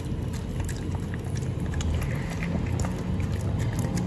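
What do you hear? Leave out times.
A small dog eating soft food from a plastic tub, with scattered small clicks and smacks of licking and chewing.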